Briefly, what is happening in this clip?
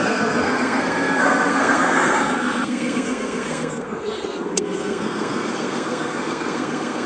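Radio-controlled dump truck driving through dirt, giving a continuous engine-like running sound that rises and falls in pitch.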